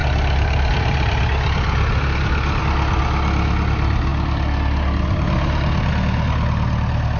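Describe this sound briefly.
Massey Ferguson 255 diesel tractor engine running steadily as the tractor is driven and turned, its engine speed stepping up and down a few times.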